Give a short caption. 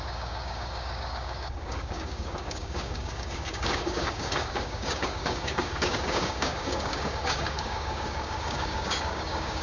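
KrAZ 6x6 army truck's diesel engine running steadily under load while towing a crawler tractor.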